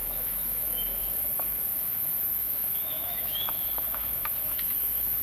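Scattered, irregular sharp cracks of distant gunfire over a steady low rumble: military shots fired into the air to ward off looters. A few brief high whistle-like tones come through now and then.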